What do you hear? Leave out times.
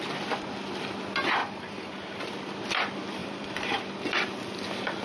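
Wooden spoon stirring broccoli in a nonstick frying pan over a faint steady sizzle, with four sharp knocks of the spoon against the pan.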